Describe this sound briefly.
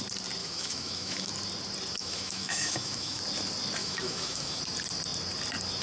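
Steady high-pitched chirring of insects, with scattered sharp clicks and ticks.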